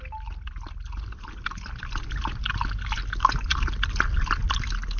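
Dog lapping water from the cup of a portable pet water bottle: a rapid, irregular run of wet licking clicks that grows louder after about a second.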